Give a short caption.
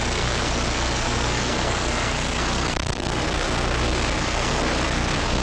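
Electric motor and 7x4 propeller of a Skyhunter Nano running at steady cruise throttle, heard as a steady hum under heavy hiss over the analog FPV video link.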